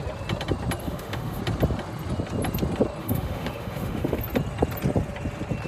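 Golf cart riding along a course path: irregular knocks and rattles over a steady low wind rumble on the microphone.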